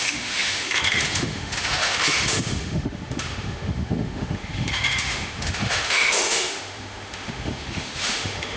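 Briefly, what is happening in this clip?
Coin-operated hot drinks vending machine: coins clattering into the slot over a steady motor hum as the machine takes payment and prepares a hot chocolate.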